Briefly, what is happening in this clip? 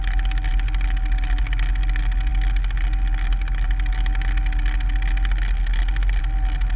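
Quad bike (ATV) engine running at a steady pace while driving through deep powder snow, a constant drone with a steady whine.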